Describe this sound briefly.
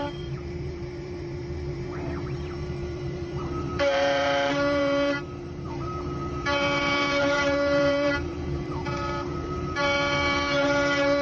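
CNC router spindle cutting a deep mortise in wood. The cut sounds as a loud buzzing tone that comes and goes.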